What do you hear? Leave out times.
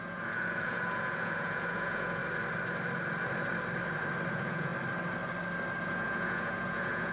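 A small cue lathe running at full speed while a radius cutter is swung back and forth across the spinning cue tip, shaving it to its final rounded shape.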